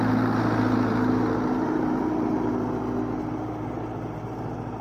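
Fiat 640 tractor's four-cylinder diesel engine running steadily under load while pulling a tillage cultivator through soil, fading as the tractor moves away.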